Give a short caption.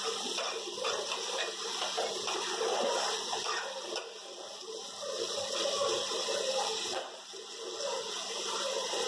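Chicken pieces sizzling and frying in hot oil in an aluminium pot, with a steady hiss and crackle while they are stirred with a spoon.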